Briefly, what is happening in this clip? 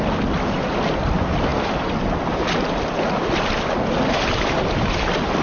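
Steady rush of water with irregular splashes and wind buffeting the microphone.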